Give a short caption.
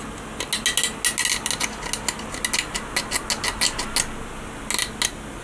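Hand-scraping a plastic model kit part down to bare plastic: several runs of quick, sharp scratching strokes with pauses between them.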